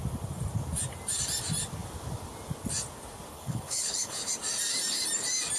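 Diamond firetail nestlings begging at the nest while an adult is in with them: short bursts of high, rapid squeaky calls about a second in and around the middle, then a longer run of calls in the last two seconds. An uneven low rumble sits under the first part.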